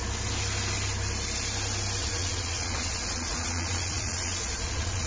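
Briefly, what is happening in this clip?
High-pressure water jet hissing steadily as it blasts the tyres and underbody of a large mining dump truck, over a steady engine drone.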